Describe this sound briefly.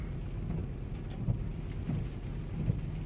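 Heavy rain drumming on a car's roof and windscreen, heard from inside the car, over a low steady rumble.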